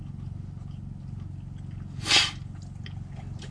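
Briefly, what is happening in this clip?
A person chewing a bite of boiled burbot, with small wet mouth clicks, over a steady low hum.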